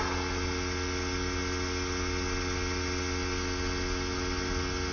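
Steady electrical mains hum: a constant low buzz made of several evenly spaced tones, unchanging throughout.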